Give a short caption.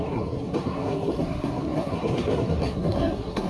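Indian Railways train running at speed, heard from on board: a steady rumble with wheels clattering over the rails.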